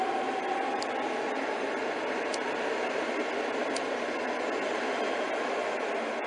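Madrid Metro train running through an underground station as it pulls away: a steady rumble and hiss of wheels on the rails, with a motor whine rising in pitch as it speeds up early on, and a few sharp clicks.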